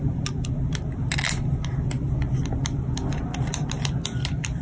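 Small, sharp plastic clicks and ticks from a Platinum 3776 fountain pen being handled and its barrel screwed onto the nib section, with one louder click about a second in and a quick run of lighter ticks near the end.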